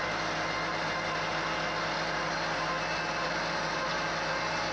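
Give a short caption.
McCormick F-series orchard tractor's diesel engine running steadily while it tows an implement earthing up soil along rows of newly planted apple trees. The engine note holds even throughout.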